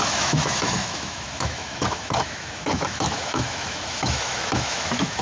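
Hammer striking a chisel against a fishing boat's fibreglass-covered hull, chipping around a damaged patch: a dozen or so sharp taps at an uneven pace, some in quick clusters.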